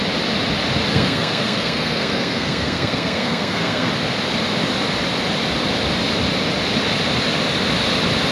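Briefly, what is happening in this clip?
Lake waves breaking steadily on a beach, with wind blowing and buffeting the microphone in a low, fluttering rumble.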